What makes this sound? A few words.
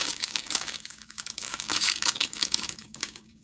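card pack wrapper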